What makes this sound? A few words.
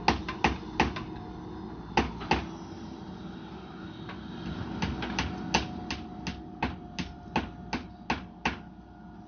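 knocking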